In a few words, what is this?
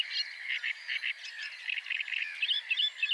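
frogs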